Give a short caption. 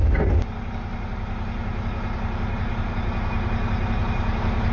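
Cabin sound inside a class 814 Regionova diesel railcar. It opens with a loud low rumble and rattling.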